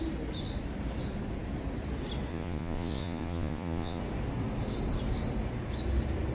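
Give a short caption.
Small birds chirping, short high notes repeated in quick clusters throughout, over a steady low background rumble.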